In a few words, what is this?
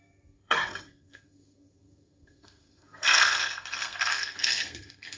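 chickpeas pouring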